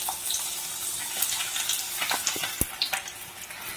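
Chopped onion frying in hot oil with dried red chillies and bay leaves: a steady sizzle dotted with small crackles and pops.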